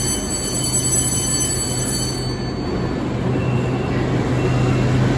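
Beijing Subway Line 5 train standing at the platform with a steady low hum, overlaid by thin high-pitched tones that stop about two seconds in, while its doors and the platform screen doors close.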